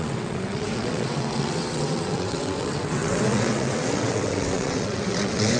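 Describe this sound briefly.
Several demolition derby cars' engines revving up and down as they ram one another, with occasional crashes of metal on metal.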